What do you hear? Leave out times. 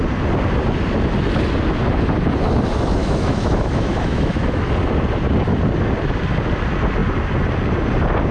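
Wind rushing over the microphone of a handlebar-mounted camera on an electric scooter riding at speed, a steady, loud noise heaviest in the low end.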